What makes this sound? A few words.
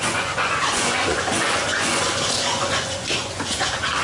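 dog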